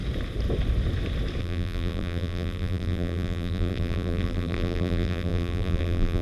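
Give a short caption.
Mountain bike rolling down a gravel track.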